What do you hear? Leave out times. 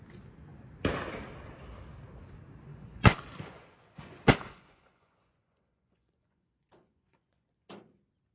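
Shots from a Charles Boswell 16-bore side-by-side hammer gun, each a sharp report with a ringing tail.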